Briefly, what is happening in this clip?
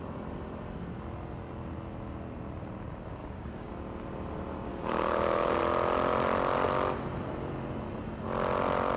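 Ducati Sport Classic's air-cooled L-twin heard on board while riding, with several hard accelerations.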